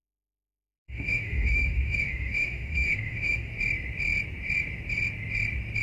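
Cricket chirping, a steady high chirp pulsing a little over twice a second, starting abruptly out of dead silence about a second in.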